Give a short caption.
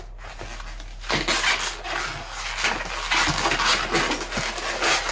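Long latex modelling balloon squeaking and creaking as it is twisted and folded into bubbles by hand: a dense run of rubbery squeaks, broken by two brief pauses.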